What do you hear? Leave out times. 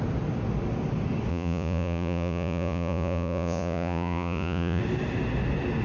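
Yokohama Municipal Subway 3000R-series train's Mitsubishi IGBT-VVVF traction inverter whining in tones that climb in pitch as the train accelerates away from a station, heard inside the car over a steady rumble of wheels on rail.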